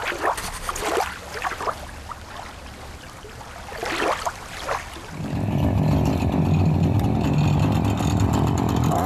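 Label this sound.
chainsaw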